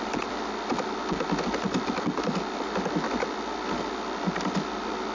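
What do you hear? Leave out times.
Typing on a computer keyboard.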